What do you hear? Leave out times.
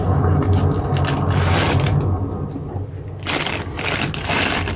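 Clear plastic bag crinkling as it is drawn out of a small cardboard box and handled.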